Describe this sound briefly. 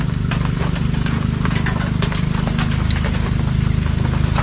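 Small engine running steadily.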